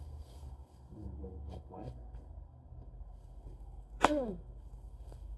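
A low steady rumble with faint, quiet voices, and one sharp knock about four seconds in, followed at once by a short falling vocal exclamation.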